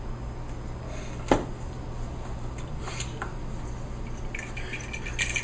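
Small objects being handled on a tabletop over a steady low hum: a few light clicks and taps, then crinkly rustling from about four seconds in.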